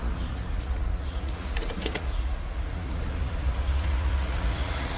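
A few scattered, sharp clicks of computer keyboard keys and a mouse being pressed, over a low steady hum.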